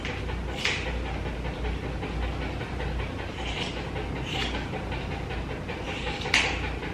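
A Maltese dog panting steadily while grooming scissors snip the hair around its ears: about four short, sharp snips, the loudest near the end.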